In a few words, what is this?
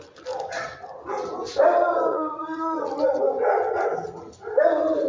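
dog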